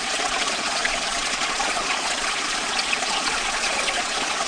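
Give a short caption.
Small stream flowing: a steady, even rush of running water that does not change.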